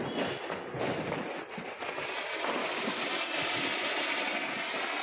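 Matka anar, a clay-pot fountain firework, burning with a steady hiss as it throws up a tall shower of sparks.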